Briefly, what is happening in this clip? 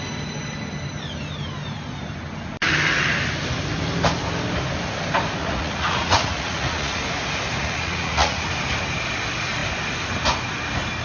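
Milan electric trams passing close on wet track: a low rumble of steel wheels on the rails under a steady high whine, with sharp clicks as the wheels run over rail joints and points.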